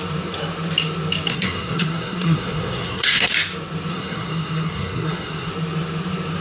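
Light metallic clinks of a steel tube spanner on the nuts and end plate of a table-fan motor, with a louder metallic clatter about three seconds in as the motor is turned over.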